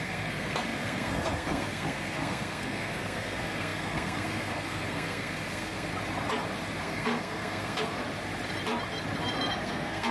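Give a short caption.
Truck-mounted down-the-hole (DTH) borewell drilling rig running loudly and steadily, its engine and air compressor droning while compressed air blows water and slurry up out of the borehole.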